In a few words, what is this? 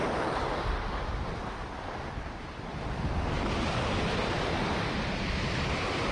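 ocean waves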